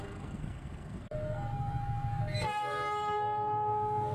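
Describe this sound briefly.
Indonesian CC 201-class diesel locomotive horns sounding Semboyan 35, the horn signal that acknowledges the departure signal.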